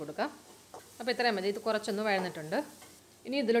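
Chopped shallots frying in oil in a kadai, sizzling steadily as a wooden spatula stirs them. A woman's voice speaks over most of it.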